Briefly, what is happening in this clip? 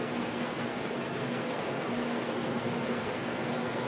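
Steady fan-like whir and hum of a standing EF510 electric freight locomotive, its cooling blowers running.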